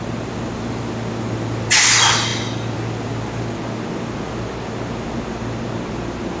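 Steady low hum of an electric train, broken about one and a half seconds in by a sudden short, loud hiss of released compressed air, like a pneumatic air-brake release.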